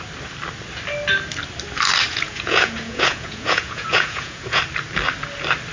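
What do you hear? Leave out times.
A person chewing a mouthful of rice and curry close to the microphone.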